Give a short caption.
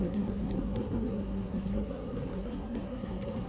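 Steady rush of wind and road noise from a racing bicycle ridden fast.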